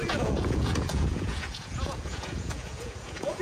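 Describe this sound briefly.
Tennis rackets striking the ball during a rally.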